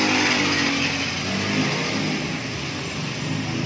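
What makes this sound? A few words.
vehicle engine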